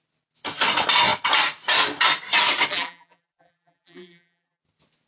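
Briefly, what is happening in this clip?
Kitchen handling sounds: dishes and utensils knocking and scraping.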